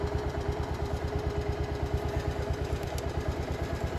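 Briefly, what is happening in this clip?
1971 John Deere 140 H3 garden tractor's single-cylinder Kohler engine running with a fast, even beat, along with a thin whine that wavers up and down in pitch.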